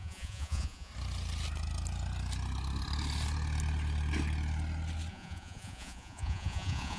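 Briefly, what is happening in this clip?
Ford farm tractor's diesel engine running steadily under load as it pulls a seven-disc plough.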